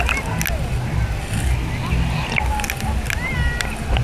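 Muffled sea-water sound of a waterproof action camera moving at and below the surface, with a low rumble and three sharp clicks of water against the case: one near the start, one about half a second later, and the loudest about two and a half seconds in.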